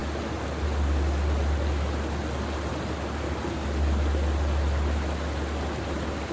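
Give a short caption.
Mountain river flowing steadily.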